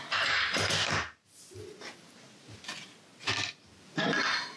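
Handling noises on a tabletop: hand tools being set down and the robot vacuum's plastic laser-sensor (LDS) unit picked up. There is rubbing and rustling, with a few short clicks and knocks, the sharpest about three and a half seconds in.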